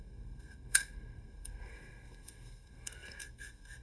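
Small metallic clicks and light scraping from the dust cover hinge rod being worked out of an AR-15 upper receiver, with one sharp click about a second in.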